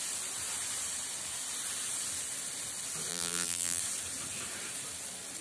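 Dosa batter sizzling on a hot pan, just poured and spread with a ladle: a steady hiss that eases slightly near the end.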